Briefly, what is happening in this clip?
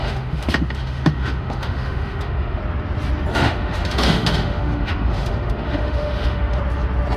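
Irregular clicks, taps and scrapes of metal tools against a small steel wheel rim as a tyre is levered onto it and worked at the valve hole, over a low steady rumble.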